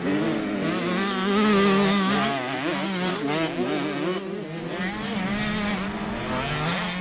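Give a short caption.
Small two-stroke engines of youth motocross minibikes racing, revving up and down as the riders accelerate out of turns and back off, with more than one bike running at once.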